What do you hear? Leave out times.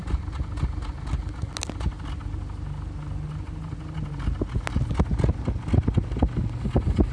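2001 Honda Civic's four-cylinder engine idling, heard at the tailpipe.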